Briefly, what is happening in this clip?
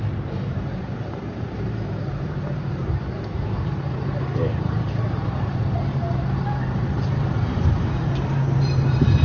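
Busy city street: traffic engines running steadily on the road, with passers-by talking nearby on the footpath.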